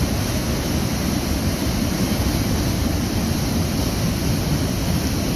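Steady rushing of the Stieber waterfall, the Pfelderer Bach plunging over rock into a gorge as churning white water.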